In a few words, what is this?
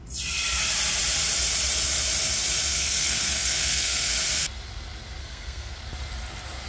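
sizzling food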